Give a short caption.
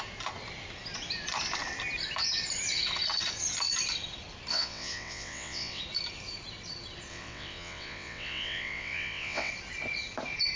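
Several songbirds singing and chirping continuously, with scattered sharp clicks and knocks.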